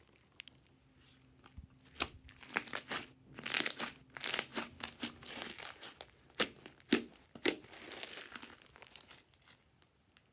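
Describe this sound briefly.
Hands kneading, stretching and folding a large mass of slime mixed with foam beads, giving bursts of sticky crackling and popping as air pockets break. There are two brief quieter pauses.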